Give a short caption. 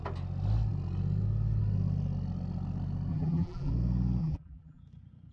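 Toyota Land Cruiser 80 series engine working under load as the four-wheel drive crawls through deep ruts, the revs rising and falling, with a few short knocks.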